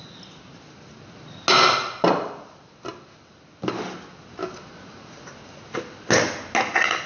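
A metal spoon knocking and clinking against a stainless steel pressure cooker pot: about eight sharp knocks with a short ring, the loudest about one and a half seconds in and a cluster of them near the end.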